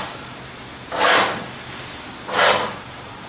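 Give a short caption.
Motorized target carriage of a WMT-1 accommodation test rig sliding along its rail in steps.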